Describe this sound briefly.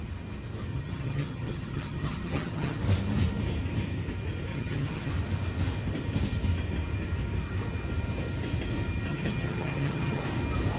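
Freight train cars rolling past close by.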